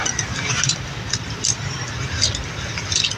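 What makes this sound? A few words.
clicks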